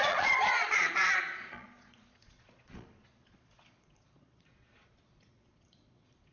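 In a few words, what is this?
child voice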